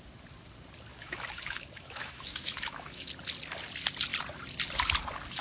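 Footsteps sloshing and splashing through shallow water, an irregular run of wet splashes that starts about one and a half seconds in and grows louder, with a low thump near the end.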